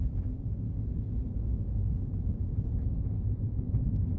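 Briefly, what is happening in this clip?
Steady low engine and road rumble heard from inside a moving vehicle's cabin.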